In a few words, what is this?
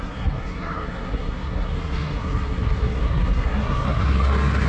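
crow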